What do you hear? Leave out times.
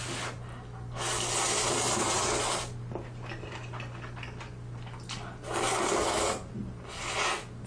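Close-miked mukbang eating.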